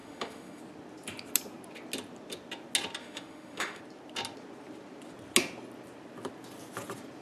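Scattered clicks, knocks and scrapes of locking pliers and a metal washing-machine suspension rod working against the plastic bushing cap in the cabinet corner, the sharpest knock about five and a half seconds in.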